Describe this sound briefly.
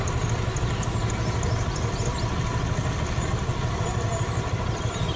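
Low, steady rumble of idling vehicle engines, with scattered short bird chirps over it.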